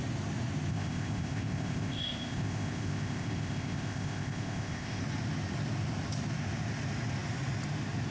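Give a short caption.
Steady low running of parked fire trucks' engines, with indistinct voices in the background.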